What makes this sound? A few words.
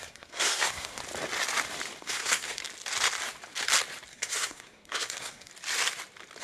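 footsteps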